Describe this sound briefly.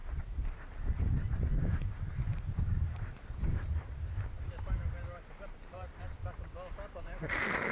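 Wind buffeting the microphone in low, uneven gusts, with faint voices in the background.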